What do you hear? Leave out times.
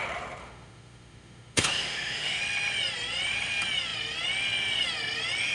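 Automated pneumatic assembly training station cycling.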